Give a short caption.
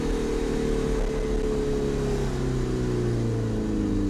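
Alfa Romeo 4C's 1.7-litre turbocharged four-cylinder, fitted with a Eurocompulsion V2 cold air intake, heard from inside the cabin: the engine note falls.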